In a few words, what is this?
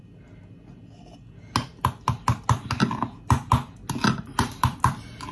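spoon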